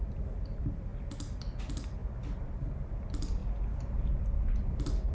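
Irregular clicks of a computer mouse and keyboard, about a dozen short clicks at uneven intervals, over a steady low hum.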